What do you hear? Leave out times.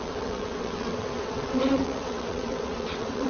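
Honeybees buzzing steadily around an opened hive, a dense, even hum, with a few brief louder buzzes now and then.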